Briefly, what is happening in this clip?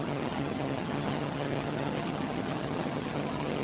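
Dense road traffic: a steady wash of engine and tyre noise from many cars, vans and motorbikes on a busy multi-lane road.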